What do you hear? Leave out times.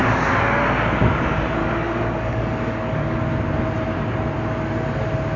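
Jet airliner's engine noise fading steadily as the aircraft moves away, leaving a low steady rumble with a thin steady whine.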